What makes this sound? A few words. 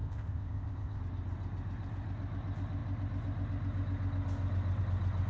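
diesel engine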